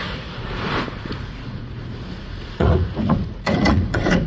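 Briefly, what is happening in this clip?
A screwdriver scraping and prodding at the rusted underbody metal of a 1987 Opel Kadett Caravan, probing the rotten sill and floor.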